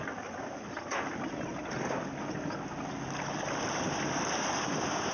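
Wind buffeting the microphone over open water, with a kayak paddle's strokes splashing in the river. There is a sharp knock about a second in.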